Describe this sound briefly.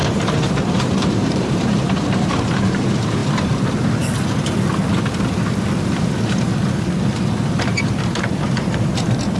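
Ride-on miniature railway train running along the track, heard from a riding car: a steady low rumble of wheels on rail, with scattered clicks and knocks now and then.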